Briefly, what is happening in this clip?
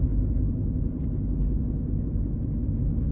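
Steady engine and road rumble inside a moving car's cabin, with a few light clicks here and there.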